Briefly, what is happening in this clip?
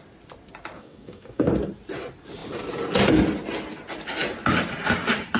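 A cardboard shoebox handled and opened with light knocks and scrapes.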